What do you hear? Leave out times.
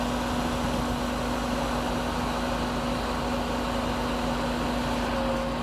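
Firewood processor running with a steady, even hum.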